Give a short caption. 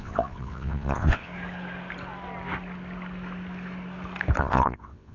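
Muffled underwater sound picked up by a submerged camera: a steady low hum, with scattered knocks and clicks.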